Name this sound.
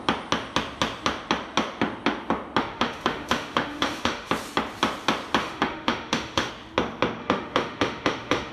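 tapping tool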